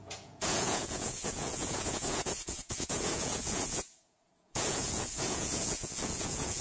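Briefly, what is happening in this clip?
Compressed-air blowgun blowing out a sensor on an automatic transmission's exposed valve body: two loud hissing blasts.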